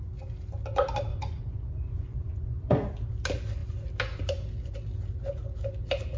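Chopped garlic being shaken out of a plastic food processor bowl over a stainless steel mixing bowl: a string of light, uneven knocks and taps, with one sharp knock about three seconds in.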